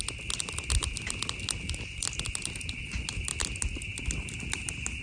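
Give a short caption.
Wood fire crackling in a metal fire ring, with irregular sharp pops and snaps, over a steady high-pitched drone.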